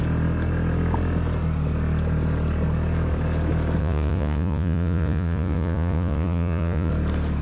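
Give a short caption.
Honda Ruckus scooter's 49cc four-stroke single-cylinder engine running at a steady, even pitch as it is ridden over rough grassy ground.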